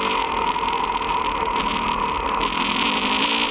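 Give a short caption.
Motocross bike engine revving up and down again and again as it is ridden around a dirt track, over a steady rush of wind noise.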